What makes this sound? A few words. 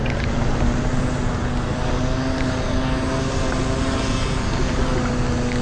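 engine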